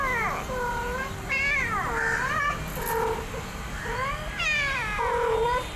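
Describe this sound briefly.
Cats meowing: a rapid string of short, high-pitched meows that rise and fall, one after another with some overlapping.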